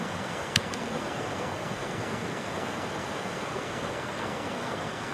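Steady, even rushing noise, like running water, with one sharp click about half a second in.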